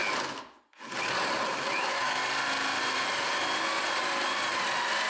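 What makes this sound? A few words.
electric drill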